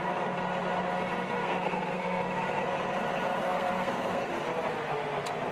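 Metal lathe running, its gearing giving a steady whine of several tones. Near the end the whine slides down in pitch as the spindle slows toward a stop.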